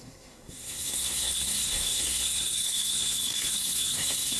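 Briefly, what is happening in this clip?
Faucet running into a sink.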